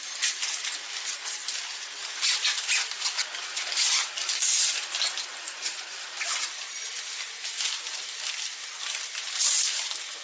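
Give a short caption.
Hands handling a nylon tactical backpack and the items being packed into it: irregular fabric rustles with scattered clicks and light knocks.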